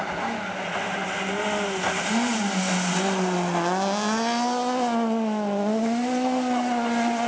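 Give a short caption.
Citroën C2 rally car's engine at full racing revs as it comes past.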